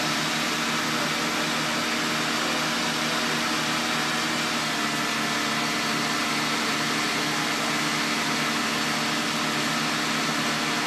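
Engine idling steadily: a constant drone with a low hum of several steady pitches, starting abruptly just after a moment of silence.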